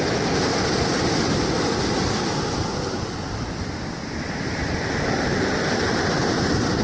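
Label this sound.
waves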